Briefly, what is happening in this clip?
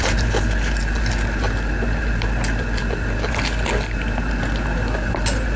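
Close-miked eating sounds: chewing and scattered small wet mouth clicks as noodles are eaten.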